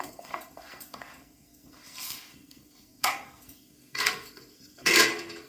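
Wire whisk stirring semolina idli batter in a bowl, quick soft strokes against the bowl, followed by a few louder clatters of utensils, the loudest just before the end.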